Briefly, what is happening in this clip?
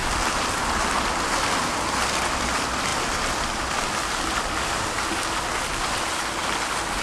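Tram running along its rails.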